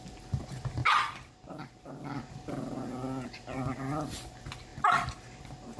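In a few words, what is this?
dog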